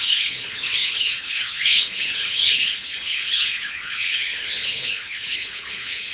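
Budgerigars chattering: a steady stream of quick, high chirps and warbles that doesn't let up.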